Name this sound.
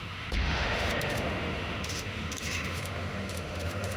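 weapon blast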